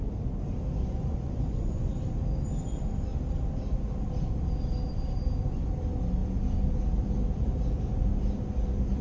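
Steady low rumble of distant road traffic, with a low steady hum joining about six seconds in.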